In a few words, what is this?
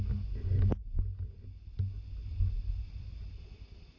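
microphone noise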